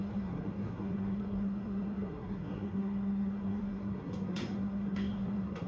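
Steady hum inside a passenger train carriage, holding one constant pitch over a low running haze. Two sharp clicks come about four to four and a half seconds in.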